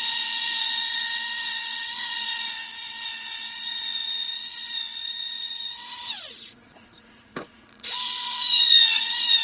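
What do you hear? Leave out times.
Small metal clicks and taps as a bit is fitted into a Bosch Colt palm router's collet.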